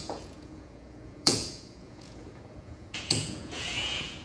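Sharp metallic knocks with a brief ringing tail, one at the start, one about one and a half seconds in and one near three and a half seconds in, from hand tools working the tight security Torx bolts on the sheet-steel lid of a Nissan Leaf battery pack. A softer noise follows near the end.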